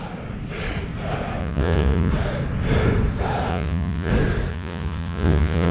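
A Cape fur seal colony calling all around: a dense chorus of many overlapping calls, with a steady low rumble of wind on the microphone underneath.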